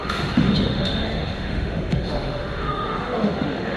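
Badminton play on a sports-hall court: a sharp racket hit on the shuttlecock early on and a fainter one about two seconds in, with short shoe squeaks and footfalls on the court floor, over a steady babble of voices echoing in the hall.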